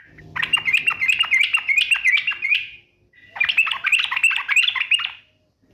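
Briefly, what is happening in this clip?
Yellow-vented bulbul (trucuk) singing in fast, chattering bursts of rapidly repeated sharp notes.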